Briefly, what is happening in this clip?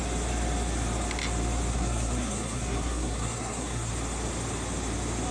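Steady low hum inside the front cab of an electric commuter train standing at a platform.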